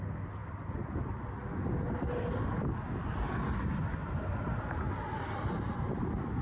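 Outdoor ambience: wind buffeting the microphone over a faint, distant engine drone, with one sharp click about two and a half seconds in.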